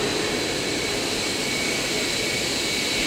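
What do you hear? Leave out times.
A PVC braided hose extrusion line and its braiding machine running: steady machine noise with two thin, high, steady whines.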